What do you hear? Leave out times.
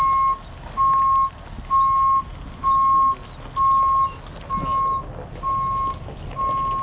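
Heavy tow truck's back-up alarm beeping steadily at one pitch over its diesel engine running.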